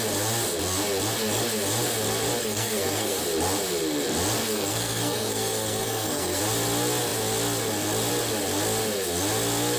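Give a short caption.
Two-stroke chainsaw idling.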